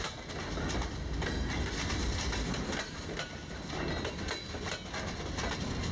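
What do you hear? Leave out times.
Freight cars of a CSX mixed freight train rolling past close by: steel wheels rumbling on the rail, with frequent sharp clicks and clanks as the wheels pass over the rail joints.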